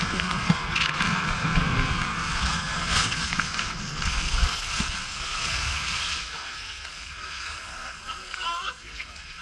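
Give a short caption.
Skis hissing and scraping over packed snow at speed during a downhill run, with wind rushing over the microphone.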